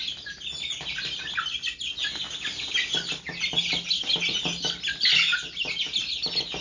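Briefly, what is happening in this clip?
A crowded flock of young Burmese (ayam birma) chickens, about two months old, cheeping continuously with shrill, overlapping peeps, a few louder calls standing out now and then.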